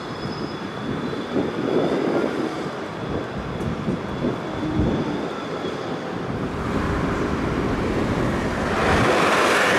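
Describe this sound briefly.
Electric trams running on street rails amid road traffic.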